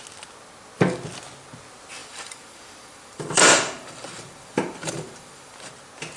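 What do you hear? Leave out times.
Split firewood pieces of post oak, red oak and pecan being set down one after another on a bed of coals in a wood stove's firebox: a string of wooden knocks and scrapes.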